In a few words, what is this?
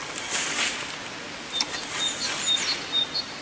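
raking grass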